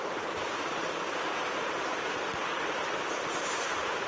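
Steady background hiss with a few faint ticks.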